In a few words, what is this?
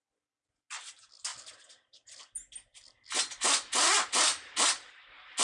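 wheel hub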